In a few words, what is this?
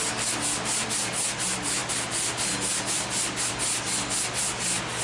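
sanding block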